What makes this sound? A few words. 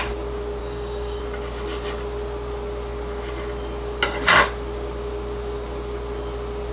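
knife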